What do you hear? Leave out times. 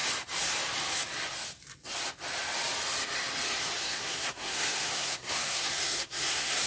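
Sponges loaded with wet Ajax cleanser paste being squeezed and worked by gloved hands: a dense, crackly squelching of paste and foam.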